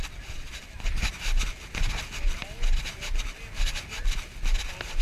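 Footsteps on a gravel path, about two a second, each with a low thump and a gritty rub from the carried camera being jostled.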